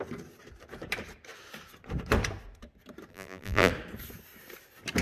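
Several separate knocks and clunks from a car door and its plastic door panel being handled, with the loudest two in the second half.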